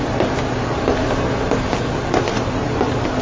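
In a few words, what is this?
clicks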